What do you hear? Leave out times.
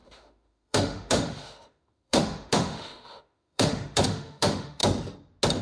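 Body hammer striking a flat body spoon held against a car door's sheet-metal skin: about a dozen sharp blows, mostly in pairs, each with a short ring. The blows knock down a high crown in the panel over a brace.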